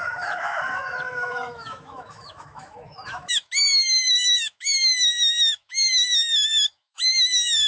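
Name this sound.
animal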